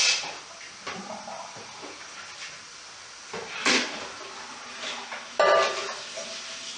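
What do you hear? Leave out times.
Metal camping pot being scrubbed and knocked against a ceramic washbasin.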